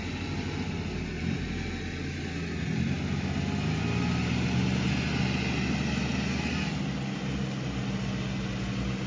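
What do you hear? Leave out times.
Farm tractor's diesel engine running under load while rotary tilling a wet paddy field, its note wavering up and down.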